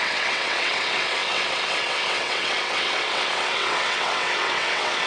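Cordless impact drivers, a DeWalt DCF850 and a Bosch Freak, hammering steadily while driving 6-inch by 1/2-inch lag screws into a wooden post.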